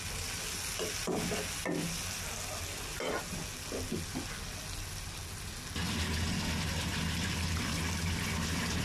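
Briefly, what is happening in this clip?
Sliced onions and spices sizzling in hot oil in a granite-coated pan.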